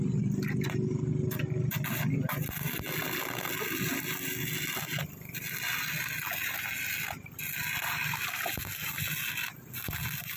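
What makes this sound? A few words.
arc welding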